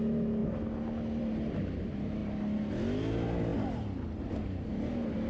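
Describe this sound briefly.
Can-Am Renegade 800 ATV's V-twin engine running and revving as it is ridden.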